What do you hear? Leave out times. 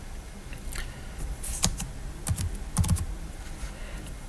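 Computer keyboard typing: a few scattered, irregular keystrokes.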